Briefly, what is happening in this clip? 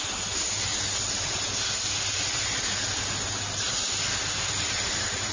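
Yorkshire pudding batter sizzling as it is poured into hot fat in a metal muffin tin.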